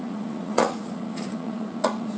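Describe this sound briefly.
An electric welding arc on the sheet-metal inner rocker panel.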